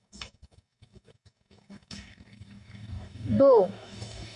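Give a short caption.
A group of children knocking pairs of wooden PT dumbbells together on a drill count.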